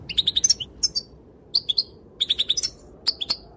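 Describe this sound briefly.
Female European goldfinch calling.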